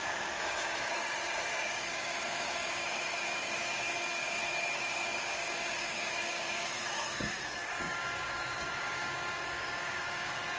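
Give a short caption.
Small handheld electric blower running steadily, blowing air onto wet alcohol ink to push and dry it, with a steady motor whine over the rush of air.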